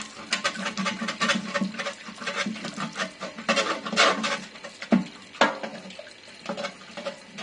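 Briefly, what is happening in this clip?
A flat metal scraper scraping the crusted outside of an old metal pot, in runs of quick scraping strokes with short pauses.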